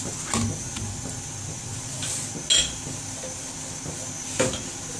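Three sharp metallic knocks and clanks from an iron tawa on a gas stove while a chapati is handled on it, the loudest and sharpest about halfway through.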